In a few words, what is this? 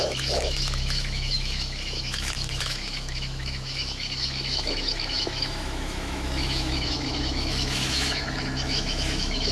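frog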